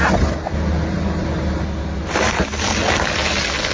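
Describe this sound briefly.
A car creeping forward with its engine running low and steady while its tyre crushes things on the asphalt.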